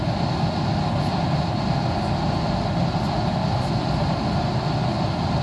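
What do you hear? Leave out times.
Steady cabin noise of a Boeing 777-300ER in flight: its GE90-115B engines and the rush of air, heard from inside the passenger cabin. An even, unchanging low drone with a hiss above it.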